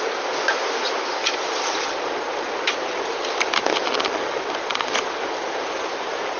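Irregular sharp clicks and snips from hand work, single ones at first, then two quick clusters past the middle, over a steady outdoor hiss.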